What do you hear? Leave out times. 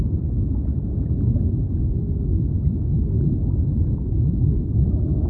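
Deep underwater ambience: a steady low rumble with soft bubbling and gurgling.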